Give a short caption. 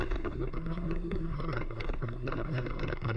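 Riding noise from a moving bicycle: a steady loud low rumble with frequent small rattles and clicks throughout.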